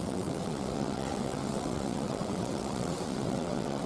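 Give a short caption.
Steady low background noise of a large indoor sports hall, with no distinct events.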